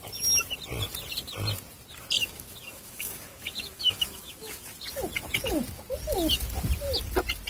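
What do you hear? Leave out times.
Four-week-old chicks peeping in many short high chirps.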